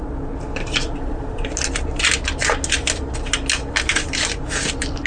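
A foil hockey card pack crinkling and tearing as it is opened by hand, with the cards rustling as they slide out. It is a quick run of short, crisp rustles and crackles from about half a second in until shortly before the end.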